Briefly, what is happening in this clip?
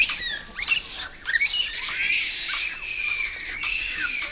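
Japanese macaques calling: many short, high-pitched squeaks and arching chirps overlap one another, over a steady high hiss.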